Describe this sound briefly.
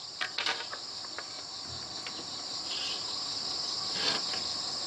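Steady high-pitched insect chorus, with scattered light clicks and knocks of bamboo strips and poles being set down and tapped against each other and a concrete floor.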